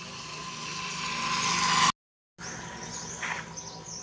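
A vehicle coming along the road, its noise rising steadily and then cutting off abruptly about one and a half seconds in. After about half a second of silence, birds chirp over a faint insect drone.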